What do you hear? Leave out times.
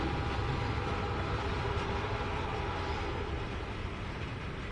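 Freight cars (loaded log cars and covered hoppers) rolling away over the track.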